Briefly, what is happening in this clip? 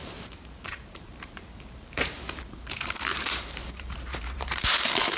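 Plastic shrink-wrap being torn and crinkled off a CD jewel case.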